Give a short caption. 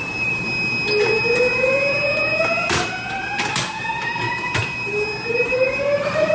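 Fire alarm voice-evacuation speakers sounding the slow whoop tone.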